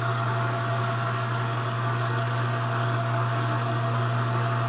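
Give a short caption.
Metal lathe running steadily while turning a small metal ferrule.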